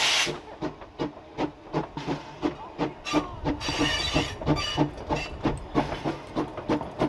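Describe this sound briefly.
Baldwin-built two-foot gauge steam locomotive starting its train: a loud, steady hiss of steam blowing from the open cylinder drain cocks.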